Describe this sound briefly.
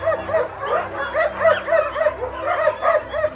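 Many puppies and young dogs barking and yipping at once, their short calls overlapping without a break.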